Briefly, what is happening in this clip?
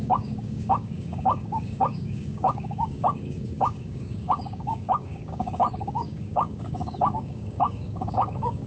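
White-breasted waterhen call played back as a lure.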